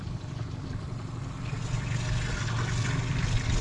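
Boat motor running steadily at trolling speed, a low even hum, with a hiss that builds in the second half.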